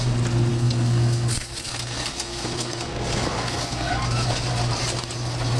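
Garage door opener running with a steady motor hum while the door rattles and clatters along its tracks as it opens.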